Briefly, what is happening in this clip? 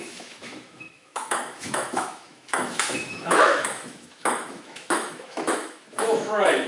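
Table tennis rally on a Cornilleau 740 table: the ball clicks back and forth off the bats and the table top in a quick, even rhythm.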